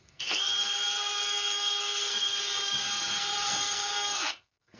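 Cordless drill motor spinning up, running at one steady speed for about four seconds, then winding down.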